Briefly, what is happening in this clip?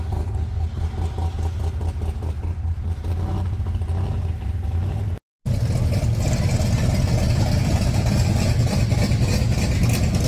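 Car engine idling with a steady low hum.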